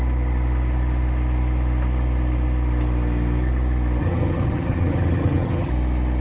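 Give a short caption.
Compact tractor engine running steadily while it powers the loader hydraulics working a tree spade; its note shifts briefly a few times.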